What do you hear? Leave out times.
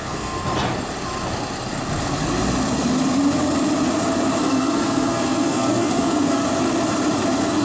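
Peterbilt 310 garbage truck's diesel engine running at the curb with the Amrep front-loader arms working.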